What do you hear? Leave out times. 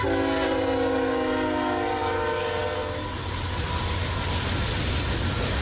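Diesel freight locomotive's multi-chime air horn blowing the grade-crossing signal: two long blasts, a short one and a long one.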